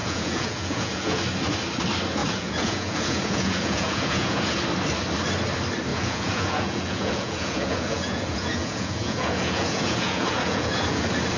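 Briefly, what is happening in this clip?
Grain train's covered hopper cars rolling past at trackside: steel wheels click over the rail joints in a steady clickety-clack over a continuous rumble.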